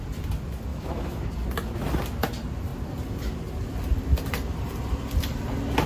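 Cardboard and packaging being handled: a cardboard speaker-cutout template lifted and turned over a cardboard box, with rustling and a scattering of sharp clicks and taps.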